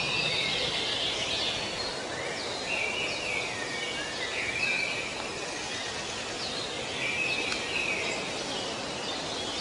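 Outdoor ambience of several birds chirping and calling over and over, with a steady background hiss.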